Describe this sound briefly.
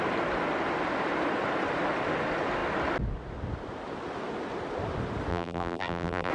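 Shallow river water running over stones, a steady rushing wash.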